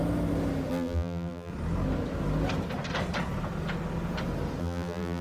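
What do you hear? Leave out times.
JCB 3DX Super backhoe loader's diesel engine running under working load.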